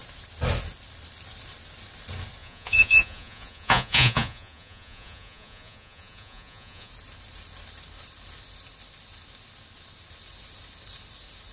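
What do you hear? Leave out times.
Hot oil deep-frying a batter-coated cookie in a stainless steel pot, the oil at about 190 °C. Faint for the first part apart from a few clicks and knocks.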